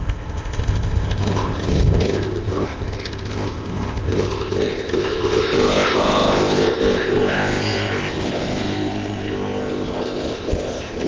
Solingen, Deutschland - Laubbläser / Leaf blower
Ein Mitarbeiter der Stadtreinigung säubert die Bushaltestelle mit einem Laubbläser. / An employee of the city cleaning cleans the bus stop with a leaf blower.
Solingen, Germany, 22 September